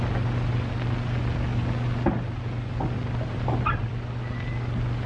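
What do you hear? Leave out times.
Steady hum and hiss of an old optical film soundtrack.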